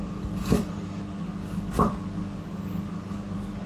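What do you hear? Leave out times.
Kitchen knife chopping through food onto a cutting board in single strokes, about ten sharp knocks spaced unevenly.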